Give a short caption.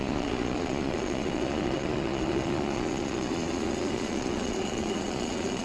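Computerized quilting machine running, its single sewing head stitching a diamond pattern across the quilt: a steady, continuous mechanical whir with a constant low hum underneath.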